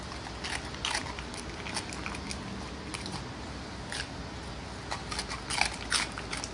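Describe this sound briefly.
West Highland White Terrier crunching and chewing a piece of raw cucumber, a string of irregular crisp crunches with short pauses between bites.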